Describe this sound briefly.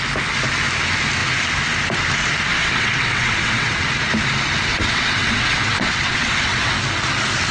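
Raw minced beef with chopped leeks, onions and peppers sizzling in a wide frying pan as it is stirred and broken up with a wooden spoon. A few sharp ticks of the spoon against the pan stand out.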